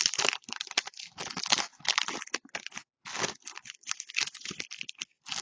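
Foil wrapper of a Pokémon trading card booster pack crinkling as it is opened by hand, in irregular crackly bursts with short pauses.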